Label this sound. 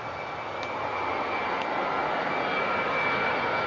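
airplane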